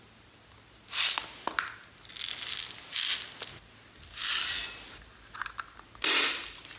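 Hard plastic container being handled: a couple of clicks as it opens, then small beads rattling and spilling out in several short bursts, and one sharp plastic click near the end.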